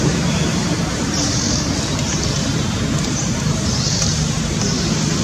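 Forest background with high, hissing insect calls coming in short pulses about every second, over a low steady rumble.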